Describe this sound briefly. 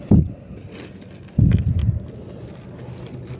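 Camera handling noise: a short hiss, a sharp knock.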